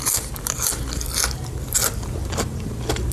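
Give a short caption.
Close-miked crunching and chewing of crunchy food from a plate of papaya salad.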